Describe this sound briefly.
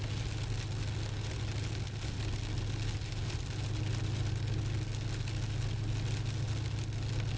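Inside a Pontiac Firebird cruising at highway speed in heavy rain.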